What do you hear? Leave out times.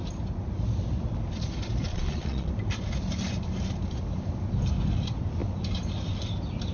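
Garden tools working hard, rocky soil: irregular scrapes and clinks of stones against metal, over a steady low rumble.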